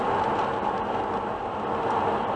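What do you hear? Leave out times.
Steady road noise of a car driving at highway speed, heard inside the cabin: tyre and engine drone with a faint steady hum running under it.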